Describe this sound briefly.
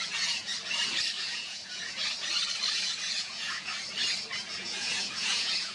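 Monk parakeets squawking and chattering: a constant din of short, harsh calls.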